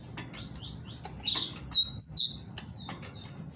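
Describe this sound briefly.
Caged female great tit flitting about its cage, with repeated wing flutters and sharp clicks of its feet landing on the wire bars.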